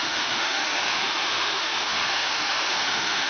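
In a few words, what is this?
pressure washer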